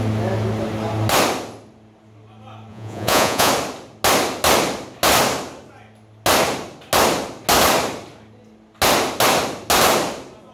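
Volley of about fifteen pistol shots at uneven intervals from several shooters firing Glock 17 9mm pistols, each crack trailing a long echo off the indoor range's walls. The first shot comes about half a second in, then they follow in quick ragged groups.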